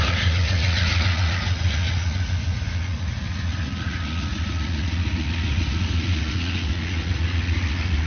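GE P42DC diesel locomotive's V16 engine running steadily as it pushes its train away, the low drone slowly fading into the distance.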